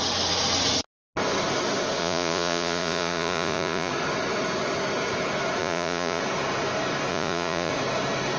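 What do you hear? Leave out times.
Aircraft engines running steadily, heard from inside the cargo hold of a military transport plane with its rear ramp open: a loud, even rush with several steady whining tones.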